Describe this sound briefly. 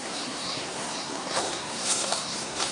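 Outdoor ambience: steady rustling and light scuffing around a dog on a leash on dry grass and leaves.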